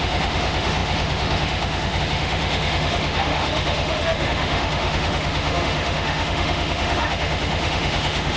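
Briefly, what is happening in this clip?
Engine of a wooden river boat running steadily with a fast, even chugging, with voices of passengers mixed in.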